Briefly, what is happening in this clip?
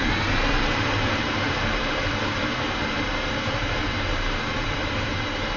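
DeWalt 18V XR cordless drill boring a pilot hole through a chrome light bar with a small bit.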